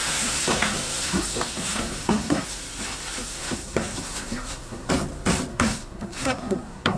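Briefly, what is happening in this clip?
Wooden spatula scraping and stirring a flour roux in a nonstick frying pan, in quick repeated strokes, as the base of a white sauce is cooked.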